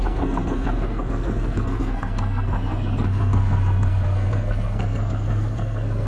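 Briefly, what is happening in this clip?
Diesel engine of heavy earthmoving machinery, a dump truck and a small crawler bulldozer, running steadily at an even level throughout.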